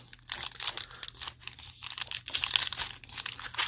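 2016 Topps Update trading-card pack wrapper being torn open by hand, with a run of crinkling and crackling.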